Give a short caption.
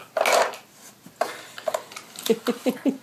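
Irregular plastic clicks, knocks and scrapes as a dog noses at a Nina Ottosson plastic drawer puzzle, pushing its drawers open.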